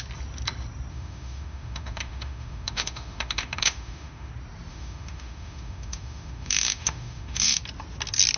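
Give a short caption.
A hand ratchet clicking in short quick runs as a Torx bit backs out small screws, coming in three spells with pauses between.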